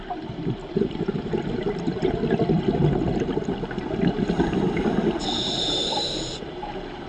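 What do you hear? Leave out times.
Scuba diver breathing through a regulator underwater.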